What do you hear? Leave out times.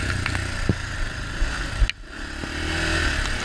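Small four-wheeler (ATV) engine running steadily while being ridden.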